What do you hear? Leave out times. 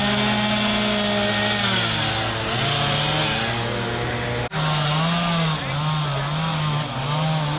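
Several two-stroke chainsaws running at once, their pitch rising and falling as carvers work the throttle while cutting wood.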